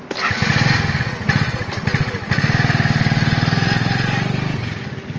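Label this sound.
vehicle engine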